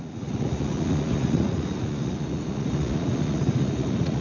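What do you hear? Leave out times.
Three coupled State Railway of Thailand diesel-electric locomotives running light past, with a steady low engine rumble.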